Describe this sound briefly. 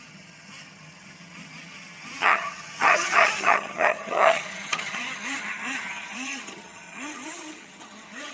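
Small nitro RC car engine (HPI RS4 3 Evo's T-15 glow engine) idling and revving, its whine rising and falling repeatedly.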